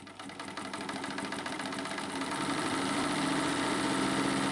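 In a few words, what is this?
sewing machine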